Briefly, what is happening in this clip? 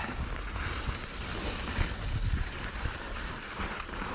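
Mountain bike riding downhill over snow and mud: tyres rolling and the bike rattling over the trail.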